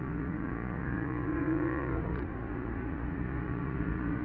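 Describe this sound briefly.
Lamborghini engine under hard acceleration, heard from inside the cabin.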